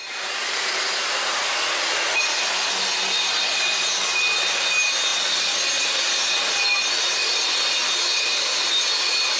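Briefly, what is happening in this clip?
Concrete floor grinder running steadily, its abrasive head against a bare concrete floor with a dust-extraction vacuum hose attached.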